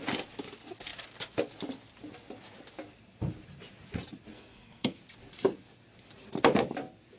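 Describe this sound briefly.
Scattered knocks, rustles and shuffling as the kids move about on a carpeted floor and the phone camera is handled close to the microphone, with a couple of brief muffled vocal sounds.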